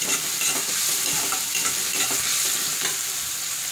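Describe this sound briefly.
Chopped onions and cumin seeds sizzling in hot oil in a kadhai, being fried until brown, with a steel spatula scraping and clicking against the metal pan as they are stirred.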